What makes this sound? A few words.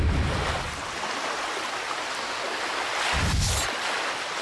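ocean waves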